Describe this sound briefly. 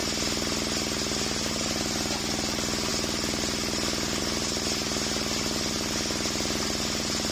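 Large sawmill circular saw running steadily under its drive's hum while ripping a coconut-wood plank, with a high hiss from the cut. The sound changes abruptly several times.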